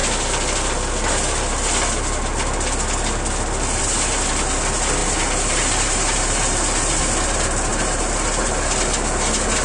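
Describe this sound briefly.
Teagle Dyna Cut 400 flail hedge cutter spinning and shredding brambles, driven by a Zetor 5545 tractor, with the diesel engine running under load.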